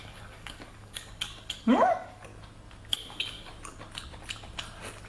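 Wet close-up eating sounds of a whole braised octopus being bitten, pulled and torn by hand and mouth: scattered sticky smacks and clicks. About two seconds in comes a short rising voiced squeak, the loudest moment.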